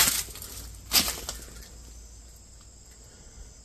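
Two brief crunches, about a second apart, then quiet room tone: footsteps on dry leaves and debris.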